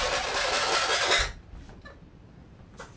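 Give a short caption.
Air let out of an inflated latex balloon through its stretched neck.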